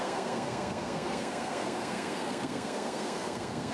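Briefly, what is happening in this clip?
EN57 electric multiple unit running, heard from an open window: a steady rush of wheels on rail mixed with wind on the microphone, fading as the train slows.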